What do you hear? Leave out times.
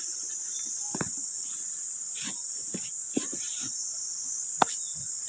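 Steady high-pitched chirring of insects in the grass, with scattered light clicks.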